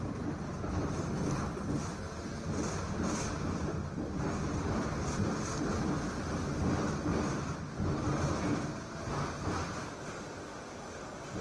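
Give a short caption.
SGP E1 tram with a C3 trailer running along the track, its wheels clicking over rail joints.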